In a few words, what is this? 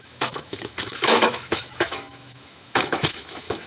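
handling noise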